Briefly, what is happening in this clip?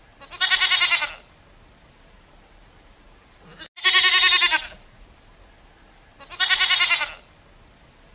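Goats bleating.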